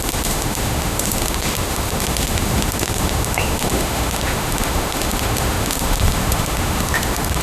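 Campfire crackling, with irregular sharp pops scattered through it.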